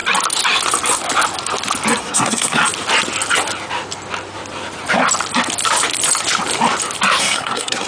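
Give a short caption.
Two dogs play-fighting, a Rottweiler mix and a long-haired grey dog: an irregular, unbroken run of short dog sounds and scuffles.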